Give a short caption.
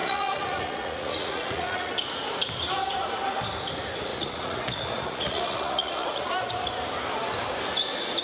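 Basketball dribbling on a hardwood gym floor under steady crowd chatter and shouting that echoes around the gym.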